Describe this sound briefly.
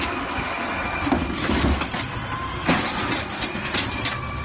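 Amrep automated side-loader garbage truck on an Autocar chassis: the hydraulic arm whines in rising and falling steps as it lifts and dumps a recycling cart, with repeated bangs and clatters from the cart and the falling recyclables.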